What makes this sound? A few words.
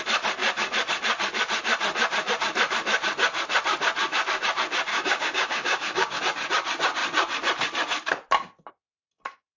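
handsaw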